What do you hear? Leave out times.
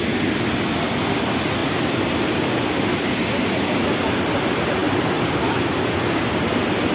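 Steady, even rush of falling water from a waterfall close by, unchanging in level.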